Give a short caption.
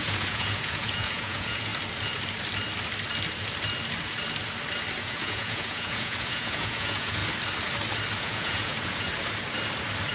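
Model trains running on the layout's track: a steady, even rattling hiss of wheels and motors, with a faint high whine.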